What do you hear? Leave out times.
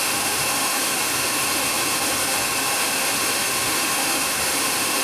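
Electric blender running steadily, grinding basil leaves, cashews and lemon juice into a pesto paste.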